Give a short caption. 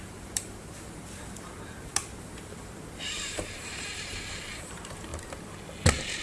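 Plastic toy remote-control excavator being handled: scattered sharp plastic clicks and knocks.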